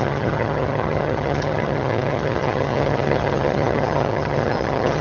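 Steady, faint engine noise of distant heavy vehicles, an even hum with no separate events.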